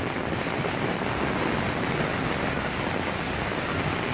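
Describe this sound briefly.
Heavy downpour: a steady, dense hiss of rain falling hard.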